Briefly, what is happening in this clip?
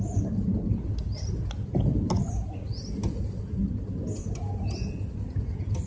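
A small bird chirping over and over.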